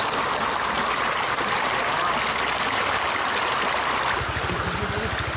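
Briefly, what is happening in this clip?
Shallow floodwater rushing and trickling over a dirt road.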